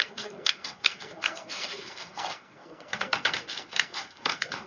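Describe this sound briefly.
Scissors snipping through a cloth-backed aluminium-oxide sanding belt: quick crisp snips in several runs with short pauses between them.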